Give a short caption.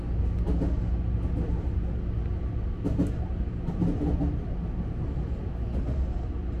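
Tobu Urban Park Line electric commuter train running at speed, heard from inside the front car.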